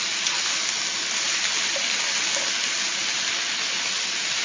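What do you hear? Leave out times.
Squid, mushrooms and water spinach stir-frying in butter in a frying pan over high heat.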